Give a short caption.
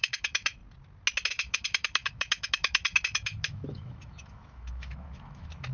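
Corded hammer drill boring return holes through insulation board and blockwork.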